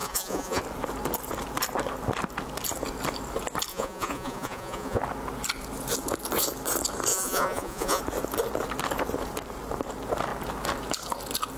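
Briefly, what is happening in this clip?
Close-miked mouth sounds of a person biting into and chewing braised pork belly: a dense, steady run of small wet clicks, smacks and crunches.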